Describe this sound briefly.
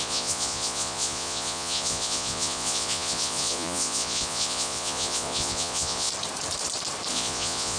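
Rain falling.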